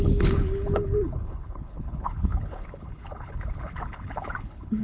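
Low rumble of wind on the microphone over shallow floodwater running across the ground, with a brief steady tone in the first second. Light splashing near the end as a hand grabs a crab in the water.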